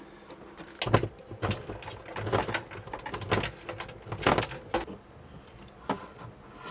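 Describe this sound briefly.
Handling noise from installation work in a wooden cabinet.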